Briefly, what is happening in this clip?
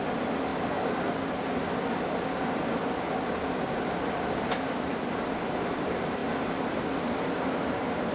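Shelled corn pouring from a gravity wagon's side chute through a grain pit grate, under a steady drone of running farm machinery with a constant low hum.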